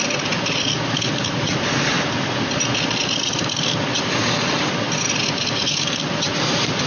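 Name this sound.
scissors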